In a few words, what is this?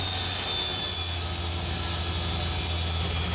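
table saw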